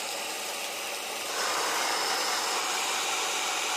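Cordless drill whirring at speed as it spins a homemade centrifugal water pump, with the hiss and splash of the jet of water it throws. The sound gets louder about one and a half seconds in.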